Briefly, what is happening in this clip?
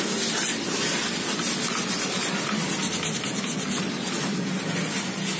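Cloth wiping over a fishing reel: steady, scratchy rubbing made of many small strokes.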